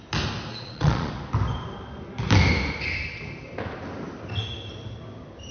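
Volleyballs being hit and bouncing on a sports hall floor: sharp thuds at uneven spacing, about one a second, echoing in the large hall. Short high squeaks of sports shoes on the floor come between them.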